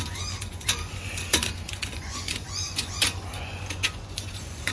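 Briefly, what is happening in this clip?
Irregular light metallic clinks and scrapes as a thin liner gasket is worked down over a bank of four corroded cylinder liners. The corrosion on the liners makes it a tight, fiddly push.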